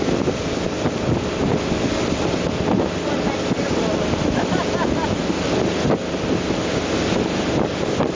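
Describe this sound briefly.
Tow boat's engine running steadily at speed, with the wake rushing behind and wind gusting across the microphone.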